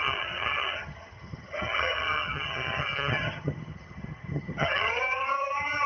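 A husky howling and yowling in three long, wavering calls whose pitch bends up and down. The first is already under way and ends about half a second in, the second runs from about one and a half seconds in, and the third starts about four and a half seconds in.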